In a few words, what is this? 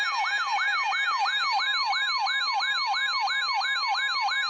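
weather radio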